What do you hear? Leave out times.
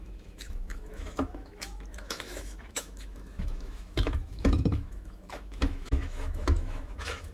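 Eating by hand: fingers squeezing and gathering chicken tehari rice against a tray, and close-up chewing with many irregular wet clicks and smacks.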